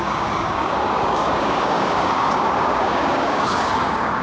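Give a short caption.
A rooster crowing.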